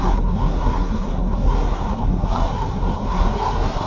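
Steady road noise inside a Volkswagen Golf VII driving through very heavy rain: tyres on the flooded surface with rain and spray hitting the car. A higher hiss swells roughly once a second over the constant low rumble.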